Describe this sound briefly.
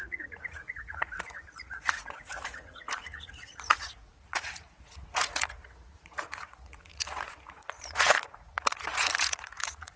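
Cats meowing.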